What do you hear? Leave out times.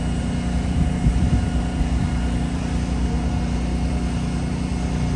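Diesel engines of heavy-haul trucks running as they slowly move a long steel bridge beam on multi-axle trailers: a steady low drone with slight swells.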